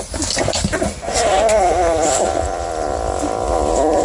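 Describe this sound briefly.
Young coonhound puppy, its eyes not yet open, whining: a short cry.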